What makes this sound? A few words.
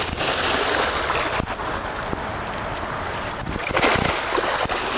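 sea waves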